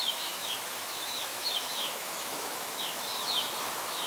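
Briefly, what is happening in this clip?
Small birds chirping, many short high calls scattered irregularly over a steady background hum.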